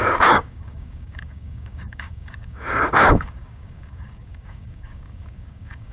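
Two sharp puffs of breath blown at close range, about three seconds apart, each swelling briefly and then ending in a loud blast: blowing a piece of grass out of the quadcopter's camera.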